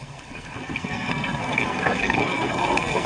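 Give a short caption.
Scuba diver breathing through a regulator underwater.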